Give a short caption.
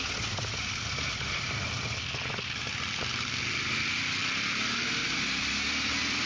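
Moto Guzzi V-twin motorcycle engine pulling up a mountain road, heavy wind rush on the action camera's microphone.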